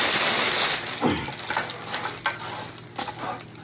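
A clear cellophane gift bag crinkling loudly as it is handled around a basket, then dying down to a few short crackles about halfway in.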